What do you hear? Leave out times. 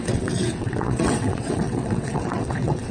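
Water boiling steadily in a stainless-steel saucepan of dumplings.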